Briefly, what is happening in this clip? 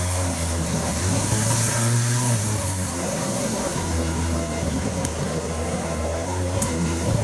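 Lamborghini Aventador LP700-4's 6.5-litre V12, fitted with a sports exhaust, starting.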